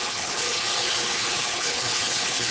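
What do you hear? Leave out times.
Solid-state interrupted spark gap (SIDAC-driven) Tesla coil discharging: a loud, harsh buzzing crackle of sparks.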